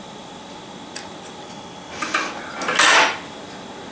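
Small handling sounds of scissors and thread being worked at a table: a faint click about a second in, then a short, louder scrape about three seconds in.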